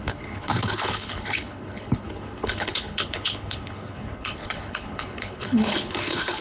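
A baby's hands tapping and knocking on a perforated plastic basket: a string of light, irregular clicks and taps, with louder scraping handling noise about half a second in and again near the end.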